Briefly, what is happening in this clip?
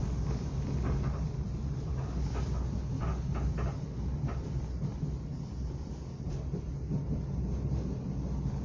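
Passenger train running along the track, heard from inside the carriage: a steady low rumble of wheels on rail, with scattered clicks as the wheels pass over rail joints.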